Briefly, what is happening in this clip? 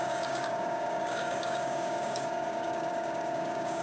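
HP 9122D floppy drives' head stepper motors buzzing with a steady, machine-like whine as the drives seek, with a few sharp clicks.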